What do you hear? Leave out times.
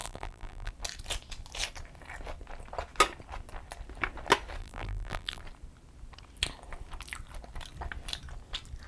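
Close-miked chewing and biting as mouthfuls of mutton kabsa rice are eaten by hand, going on steadily, with a few sharper, louder clicks standing out.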